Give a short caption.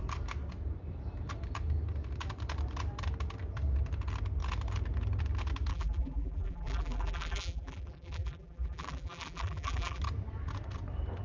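Latch Cube, a plastic 3x3 twisty puzzle, being turned over and over by hand: quick, irregular runs of plastic clicks and clacks. The faces are being twisted to scramble the cube out of a position where most of them are locked.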